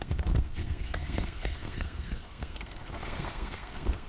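A kayak moving through shallow swamp water: irregular knocks, clicks and scrapes from the hull and gear. Water swishes and splashes near the end.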